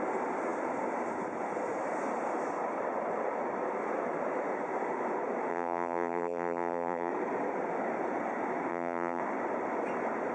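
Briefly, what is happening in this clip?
Freight train of covered sliding-wall wagons rolling past, a steady rumble of steel wheels on the rails.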